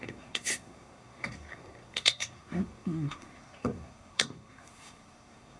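A can of non-carbonated soft drink being handled and its pull tab opened: a series of sharp clicks and metallic snaps, loudest a little under two and a half seconds in.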